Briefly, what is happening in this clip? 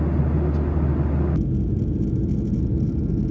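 Steady cabin drone of a jet airliner in flight: a strong low hum under a broad hiss.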